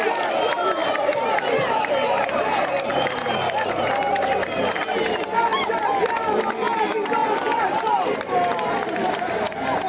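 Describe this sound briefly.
Football supporters in the stands, many voices shouting and cheering at once, celebrating a goal.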